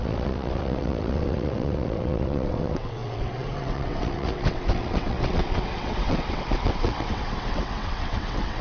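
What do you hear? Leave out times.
Exhaust of a 2020 Ford Mustang Shelby GT500's supercharged 5.2-litre V8 at track speed, mixed with wind noise, in several edited cuts.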